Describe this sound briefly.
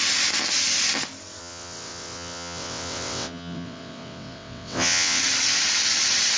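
Parkside Performance PPSK 40 A2 plasma cutter cutting steel plate.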